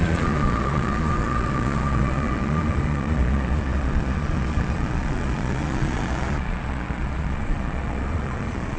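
Tatra tram rolling past close by and drawing into the stop, its rumble fading as it slows. A high steady whine sounds over it for the first few seconds and dies away, with street traffic noise underneath.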